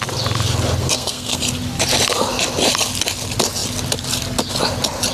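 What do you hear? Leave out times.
Small metal-bladed hand hoe chopping into and scraping through dry, crumbly soil in a quick run of short strikes, loosening the earth for planting.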